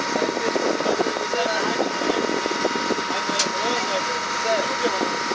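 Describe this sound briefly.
A boat's engine running steadily, with a constant hum, under indistinct voices talking in the background.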